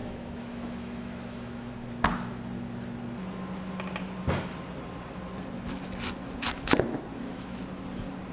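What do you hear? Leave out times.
Chef's knife slicing an Asian pear on a plastic cutting board, each stroke ending in a sharp tap on the board.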